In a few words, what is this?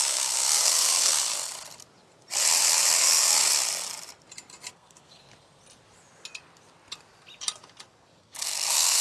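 ratchet wrench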